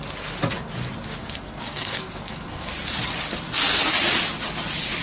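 Kanjivaram soft silk saree with zari weaving being unfolded by hand: rustling of the fabric, with a louder rustle about three and a half seconds in as it is spread open.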